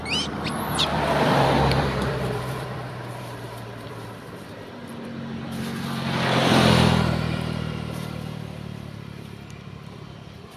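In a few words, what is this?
passing vehicle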